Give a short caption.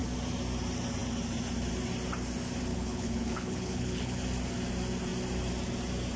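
Automatic girth welding machine running a submerged-arc weld along a horizontal tank seam at about 420 amps and 27 volts. It gives a steady machine hum with a low, evenly pulsing throb and a few faint ticks.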